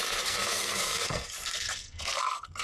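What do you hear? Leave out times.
Coins poured and shaken out of a metal can.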